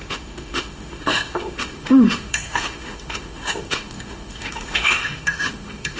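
Metal knives and forks clicking and scraping on ceramic dinner plates as sliced beef roast is cut and eaten, in scattered sharp clinks. A short hum of a voice, falling in pitch, a little before the middle.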